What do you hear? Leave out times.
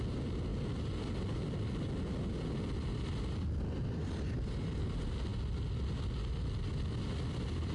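Wind buffeting the microphone of an electric unicycle rider speeding up on open road.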